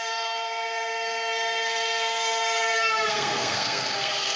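Horn of an oncoming Indian Railways locomotive held as one long chord, dropping slightly in pitch about three seconds in as the locomotive passes. The loud rush and clatter of its coaches passing alongside then takes over, with the horn still sounding more faintly.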